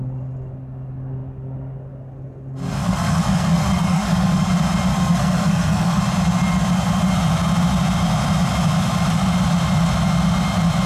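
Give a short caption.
A single-engine propeller plane flying overhead with a steady low drone.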